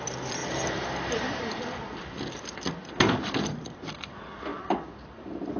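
A ring of car keys jangling at the trunk lock, with scattered clicks and one sharp clunk about three seconds in.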